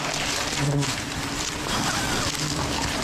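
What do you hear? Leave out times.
Dry palm fronds and branches rustling, cracking and snapping as a smoking leaf bundle is pushed into them against a wild honeybee comb, over a steady low hum from the swarming bees.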